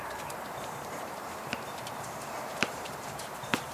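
A basketball bouncing on an outdoor hard court, dribbled three times about a second apart in the second half, over a faint steady outdoor hiss.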